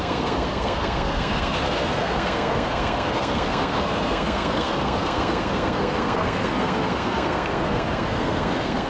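Muddy storm runoff rushing along a shallow channel through a grassy yard: a steady rushing of water.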